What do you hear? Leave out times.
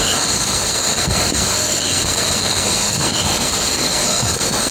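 Steady high-pitched chorus of crickets and other night insects.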